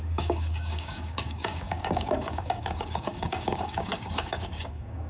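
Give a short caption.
Wire whisk stirring thin bajji batter in a steel bowl.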